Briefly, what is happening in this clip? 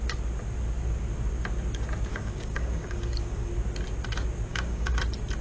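Small screwdriver working the screws around the GPU core on the back of a graphics card's circuit board.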